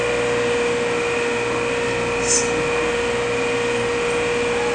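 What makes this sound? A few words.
hum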